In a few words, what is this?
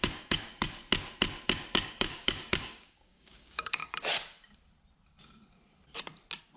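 hammer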